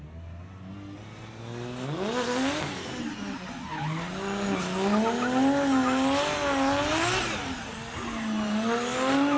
Drift race car, Donut
Close proximity, from idling pack, performance car starts, immediately executes a 1080-degree donut, and travels to distant first corner. Revs and squeals.
Stereo XY coincident pair, 44k1Hz@16-bit
Recorded at Hampton Downs Motorsport Park & Events Centre, Dec 3, 2022.
Event: Mad Mike's Summer Bash.